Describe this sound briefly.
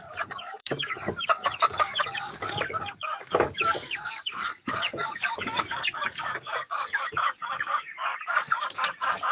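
A flock of young hens clucking and chattering.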